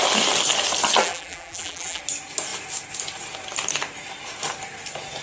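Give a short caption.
A hand stirring and scooping through a cardboard box full of slate pencil sticks, the sticks clattering against one another.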